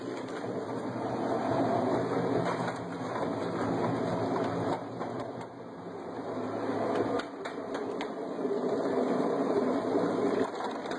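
A 1¼-horsepower garbage disposal running steadily as the motor of a homemade margarita machine, churning ice and liquid margarita mix in a drink cooler. Ice cubes tipped into the mix clatter, most sharply near the end.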